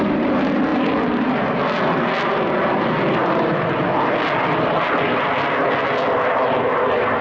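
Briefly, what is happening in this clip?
An F-22 Raptor's twin jet engines running loud through a pass, with sweeping, phasing tones as it climbs away.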